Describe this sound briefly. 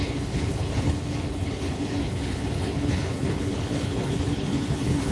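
Freight train boxcars rolling past on the rails: a steady low rumble of wheels and cars.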